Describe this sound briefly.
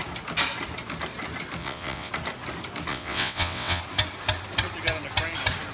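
A large stationary engine running, with a rapid clatter of clicks over a low hum.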